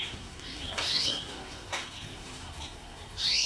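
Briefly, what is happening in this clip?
Pet budgerigars chirping again and again in short rising calls. Under them.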